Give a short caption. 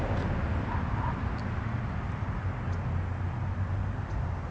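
Steady low outdoor rumble with a soft hiss over it, no single event standing out.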